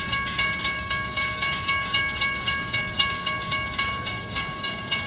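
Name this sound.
crossing bell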